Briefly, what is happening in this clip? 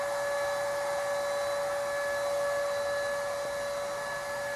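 Electric paint sprayer's motor running with a steady whine and air hiss.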